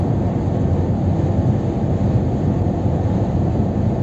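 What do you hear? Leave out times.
Steady drone of a Scania R500 truck cruising at motorway speed, heard inside the cab: a constant low rumble of engine and road noise.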